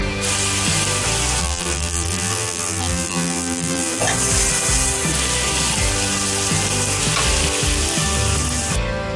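Nishime simmering liquid bubbling and sizzling hard in a frying pan over high heat as it boils down almost completely. Two light knocks of a utensil come during it, and the sizzle cuts off suddenly near the end.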